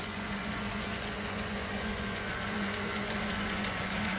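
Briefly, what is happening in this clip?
N-gauge model electric train running on track round a curve, a faint motor whine under a steady hum, with the wheels ticking and clicking over the rails more and more as it comes closer.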